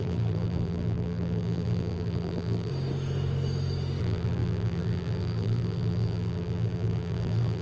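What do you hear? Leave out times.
Twilight Express Mizukaze diesel-electric hybrid train running, heard from its observation deck: a steady low engine drone with rail rumble underneath.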